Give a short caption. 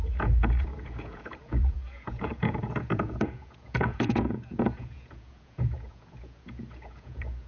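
Water lapping and slapping against a kayak hull, with irregular knocks and clatter from handling on board.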